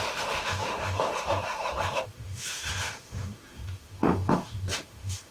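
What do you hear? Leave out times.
Fingers rubbing and working flour, sugar and egg together by hand in a bowl.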